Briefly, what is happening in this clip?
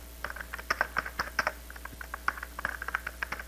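Typing on a computer keyboard.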